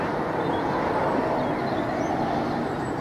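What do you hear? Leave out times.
Diesel trains at a distance: a steady rumble from standing freight locomotives and a slowly approaching diesel multiple unit.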